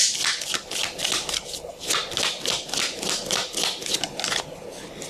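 A deck of Lenormand cards being shuffled by hand: a quick, irregular run of crisp card clicks and snaps that stops about a second and a half before the end.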